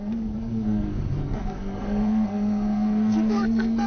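Rally car engine heard from inside the cabin, running hard at high revs. The note drops briefly just after the start and again about a second in, then holds steady.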